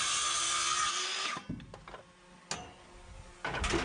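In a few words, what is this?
power saw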